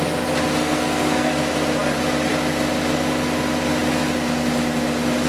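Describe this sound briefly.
A heavy vehicle's engine running steadily at a constant speed.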